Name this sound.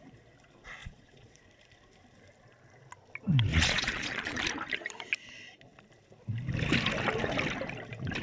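scuba regulator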